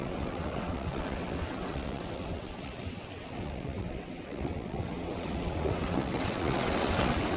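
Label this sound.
ocean waves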